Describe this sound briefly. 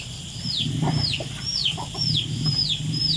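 Red junglefowl clucking in short, scattered calls.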